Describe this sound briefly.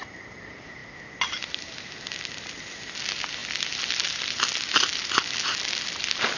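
Broccoli and capsicum frying in oil in a small pan on campfire coals.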